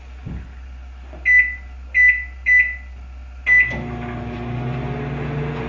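Microwave oven keypad beeping four times as the cook time is keyed in and started, then the oven starts running with a steady hum.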